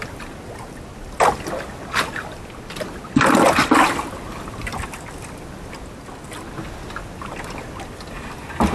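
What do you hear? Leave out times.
Water lapping and sloshing against the hull of a small wooden outrigger fishing boat, coming and going in swells, with scattered knocks and thumps on the boat.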